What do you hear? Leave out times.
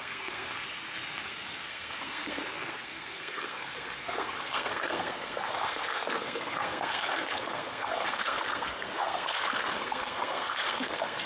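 Shallow muddy water splashing and sloshing as a wading man works a cast net and gropes under it with his hands.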